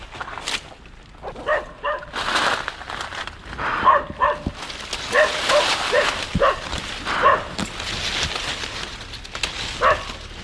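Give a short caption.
A dog barking in short, repeated barks, singly and in quick pairs and threes, over a constant crackling rustle.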